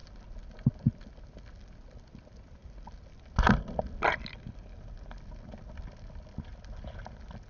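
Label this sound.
speargun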